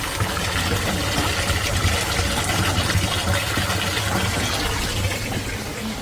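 Steady rush of running water, like a tap or hose pouring, easing slightly near the end.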